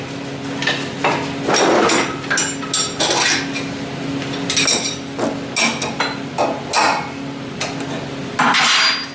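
Metal clinking and clanking as a table saw blade is handled and changed for a dado blade, in irregular sharp knocks, over a steady hum.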